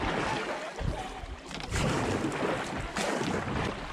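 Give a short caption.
Canoe paddles stroking and splashing through the river water, with wind buffeting the microphone.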